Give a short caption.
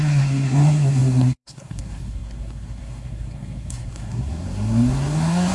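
Suzuki Jimny's engine pulling steadily as it drives through muddy water.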